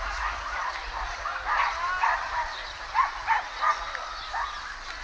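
Gulls calling: a series of short, arching calls, loudest in a cluster about three and a half seconds in.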